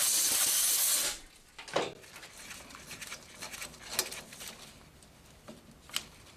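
A burst of compressed air hissing for about two seconds, blowing chips off the workpiece in the lathe. It is followed by scattered light metallic clicks and knocks as gloved hands handle the part in the chuck.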